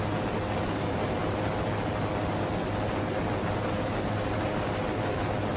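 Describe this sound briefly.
AutoGyro MTOsport gyroplane in cruising flight: the steady drone of its pusher engine and propeller, with wind noise in the open cockpit.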